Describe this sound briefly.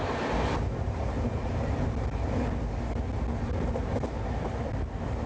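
Express passenger train running along the track, a loud, steady rumble of wheels on rail.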